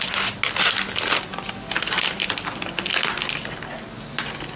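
Plastic packaging bag crinkling and rustling in irregular bursts as it is cut open with kitchen shears and peeled off a thawed cod fillet, then a single sharp click near the end.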